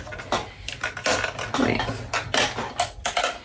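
Small hard-plastic clicks and taps as a detachable GoPro mount is fitted onto a full-face snorkel mask. The clicks are irregular, and the loudest comes about a second in.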